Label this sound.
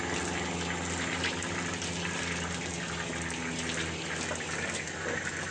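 garden hose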